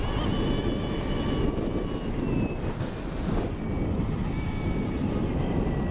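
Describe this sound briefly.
Stark Varg electric dirt bike's motor whining over heavy wind rush on the microphone while riding.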